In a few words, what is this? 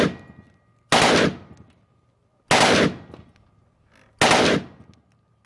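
rifle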